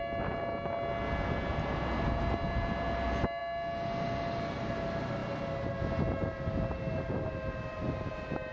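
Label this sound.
warning siren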